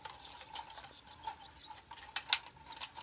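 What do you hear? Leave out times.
Thin plastic bottles being handled and worked by hand: irregular light crackles and clicks of the plastic, a few sharper ones a little louder than the rest.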